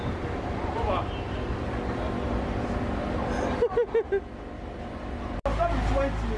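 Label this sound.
goat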